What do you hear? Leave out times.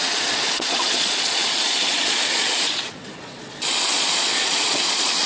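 Garden hose spray nozzle hissing as it sprays water, with a dozen or so short breaks where the spray stops for a moment. Two sharp clicks stand out.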